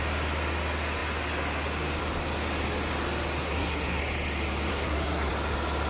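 Bull Power 585 tractor's diesel engine running steadily under load as it pulls a disc implement through the soil, a constant low engine hum with no revving.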